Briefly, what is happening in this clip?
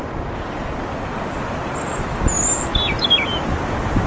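European robin singing.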